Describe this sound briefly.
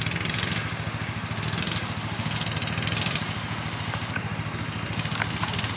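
An engine running steadily at constant speed, a low even hum.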